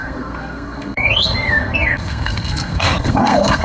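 Dogs playing: a high-pitched dog whine that rises and then falls about a second in, followed by louder, rougher dog noises near the end.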